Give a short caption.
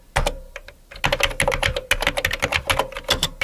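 Typing on a computer keyboard.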